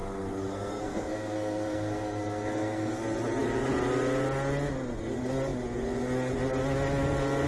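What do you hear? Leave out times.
Onboard sound of a Rotax racing kart engine at race speed.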